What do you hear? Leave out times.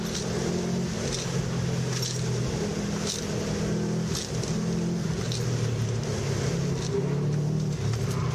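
2003 Subaru WRX's turbocharged flat-four engine pulling hard through an autocross run, revs rising and falling as the car works through the cones, with steady tyre and road noise underneath.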